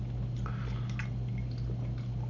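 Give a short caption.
A man drinking from a ceramic mug: a few faint sips and small mouth and mug clicks over a steady low hum.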